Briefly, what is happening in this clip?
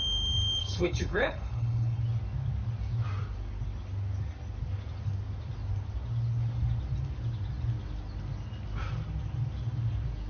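Steel clubbell swung side to side in a workout.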